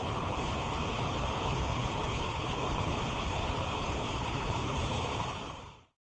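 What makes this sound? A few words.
rushing water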